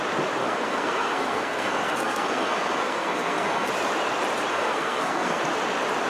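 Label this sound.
creek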